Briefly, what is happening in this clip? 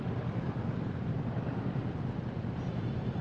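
Dense motorbike and scooter traffic.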